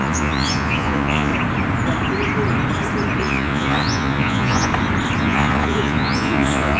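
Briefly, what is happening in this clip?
Small birds chirping: many short, high calls scattered throughout, over a steady outdoor background hiss.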